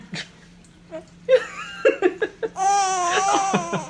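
A baby's excited vocalising: short laughing squeaks, then one long wavering squeal near the end. Two finger snaps come at the start.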